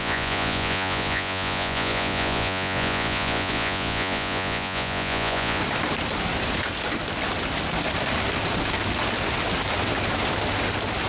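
Small hailstones falling with rain, pelting grass and a concrete walkway: a steady hiss dotted with many sharp ticks of stones striking.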